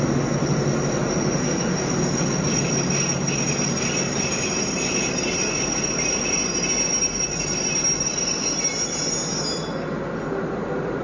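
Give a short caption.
Passenger train hauled by a State Railway of Thailand Alsthom diesel-electric locomotive pulling into the platform and braking to a stop. The engine and rolling wheels grow steadily louder.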